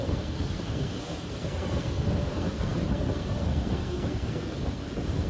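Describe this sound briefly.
Running noise of a steam-hauled train's carriage heard from an open window: a steady rumble of wheels on rail with some wind on the microphone.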